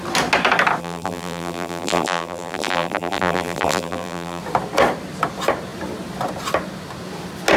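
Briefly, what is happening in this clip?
Foosball in play on a homemade table: irregular sharp clacks and knocks as the ball strikes the figures and the table walls and the rods are jerked and spun, some in quick flurries.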